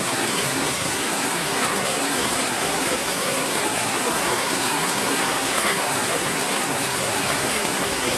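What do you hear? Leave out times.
Steady heavy rain, an even hiss that does not let up.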